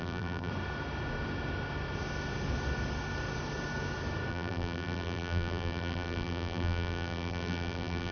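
Passenger train running at speed, heard from inside the carriage: a steady rumble of wheels and running gear with several steady high whines on top.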